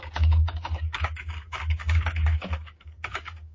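Rapid typing on a computer keyboard, a quick run of keystrokes with a low thud under them, slowing to a few keys and stopping about a second before the end.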